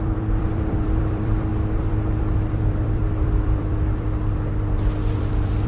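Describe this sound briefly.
Volkswagen Rabbit pickup's four-cylinder engine running steadily while driving, with tyre and road noise.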